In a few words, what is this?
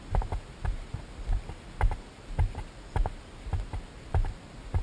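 footsteps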